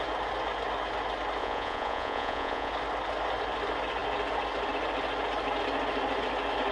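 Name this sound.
metal lathe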